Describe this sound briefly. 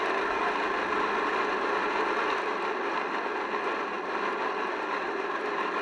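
Small model boat's motor running steadily, with water rushing along the hull, picked up by a camera on board.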